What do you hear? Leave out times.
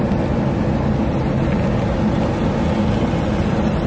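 A car driving: steady engine and road noise.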